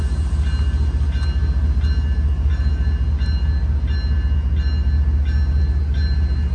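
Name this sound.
crossing bell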